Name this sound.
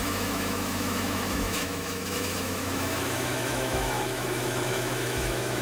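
tub grinder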